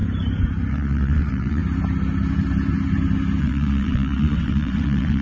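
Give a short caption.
Nissan Murano's 3.5-litre V6 petrol engine idling steadily, a low even hum.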